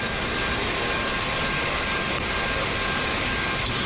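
Steady flight-deck noise of a Boeing 737 MAX climbing after takeoff: an even rush of airflow and engine noise at a constant level, with faint steady tones running through it.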